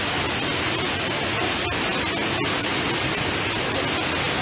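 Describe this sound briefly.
Muddy floodwater rushing over a waterfall in spate and churning through the gorge below: a loud, steady wash of water noise.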